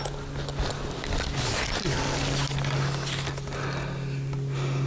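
Footsteps crunching on dry leaves and twigs as a person moves through woodland brush, with scattered sharp crackles in the first couple of seconds that then settle, over a steady low hum.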